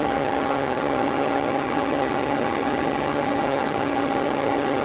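Steady hum and hiss of a powered-on CNC lathe standing idle, with one steady low tone and no cutting.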